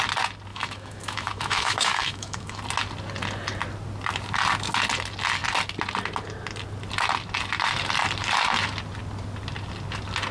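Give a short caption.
Strands of pearl necklaces being handled and untangled by hand over a tray of loose pearls: the beads click and rattle against each other in short irregular spells with brief pauses between.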